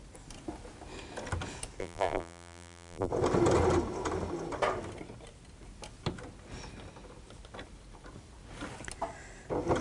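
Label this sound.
sewing machine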